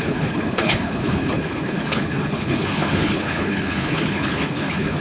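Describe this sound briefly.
Press brake running as its blade bends a long steel sheet: a steady, loud low machine rumble with a few light metallic clicks.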